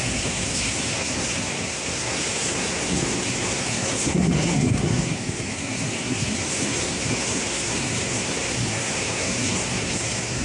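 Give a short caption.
Heavy thunderstorm rain pouring steadily and splashing on wet pavement.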